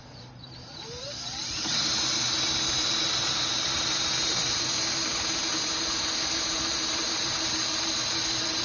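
Cordless drill spinning up with a rising whine about half a second in, then running steadily at full speed as it drills a mounting hole.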